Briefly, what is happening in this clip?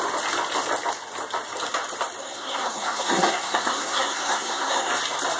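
Water pouring and dripping through a leaking plaster ceiling onto the floor below: a steady splashing patter. The water is thought to be coming from an upstairs shower.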